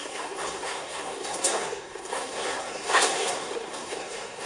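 Model truss tower rattling and clattering on a small shake table during a simulated medium earthquake, an irregular rasping racket with louder bursts about one and a half and three seconds in.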